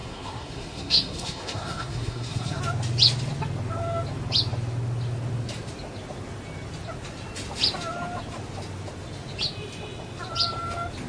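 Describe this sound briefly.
Birds calling in the background: scattered short chirps and clucking notes.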